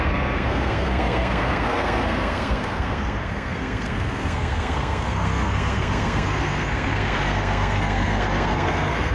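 Mash Five Hundred 400 motorcycle's single-cylinder engine idling steadily, a continuous low rumble.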